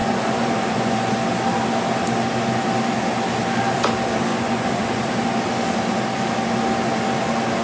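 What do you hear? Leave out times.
Steady machine hum with a constant high whine over an even hiss, unchanging throughout.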